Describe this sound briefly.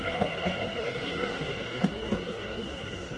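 Electric passenger train passing over a level crossing, its wheels clicking over rail joints at a steady beat, with a high steady whine over the rumble.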